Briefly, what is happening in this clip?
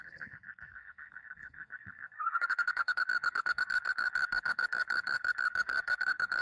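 Frog calling.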